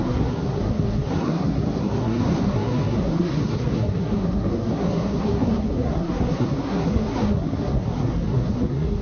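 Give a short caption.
Breaking surf and foaming wash in shallow sea water, with strong wind buffeting the microphone as a heavy low rumble underneath.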